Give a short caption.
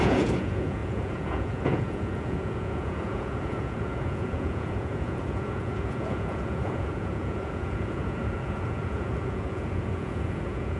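Kintetsu Urban Liner Plus electric limited express running at speed, heard from inside the car: a steady rumble of wheels on rail.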